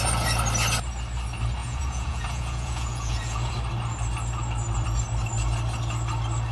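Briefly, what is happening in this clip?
Heavy diesel engine of earth-moving machinery running steadily under work.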